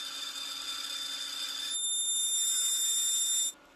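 Twist drill boring into a brass workpiece turning in a lathe: a loud, high-pitched cutting whine with steady ringing tones, whose tone changes about halfway through, stopping suddenly near the end.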